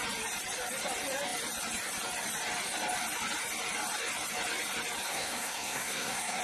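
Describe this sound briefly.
Horizontal band sawmill running steadily, its band blade cutting lengthwise through a large log, an even machine noise with a faint steady hum.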